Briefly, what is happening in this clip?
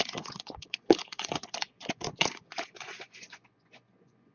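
Foil trading-card pack wrapper being torn open and crumpled.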